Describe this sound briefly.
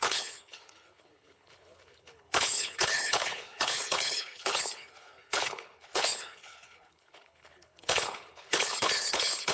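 Pistol fired in rapid strings.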